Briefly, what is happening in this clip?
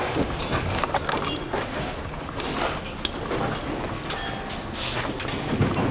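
Restaurant ambience: a murmur of voices with scattered clinks and clatter of crockery and cutlery, some clinks ringing briefly.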